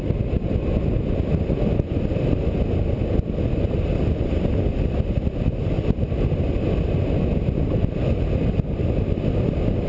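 Steady, loud wind rush from the airflow of a hang glider in flight, buffeting the camera's microphone with a low, rumbling flutter.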